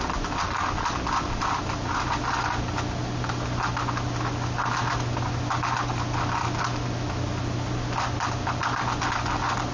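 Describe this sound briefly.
Meffert's Megaminx being turned fast in a speedsolve.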